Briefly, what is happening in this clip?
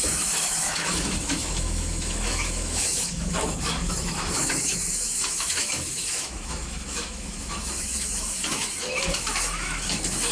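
Automatic sleeve-placket sewing machines with Brother 7300 sewing heads running in cycles.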